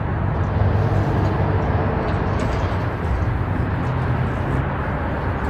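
Steady low rumble of city traffic, with a few faint high ticks over it.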